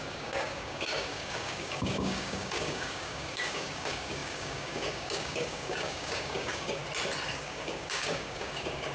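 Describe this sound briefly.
Metal spoon stirring and scraping curry paste in a stainless steel kadai.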